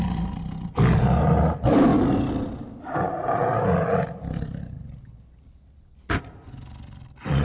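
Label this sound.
dog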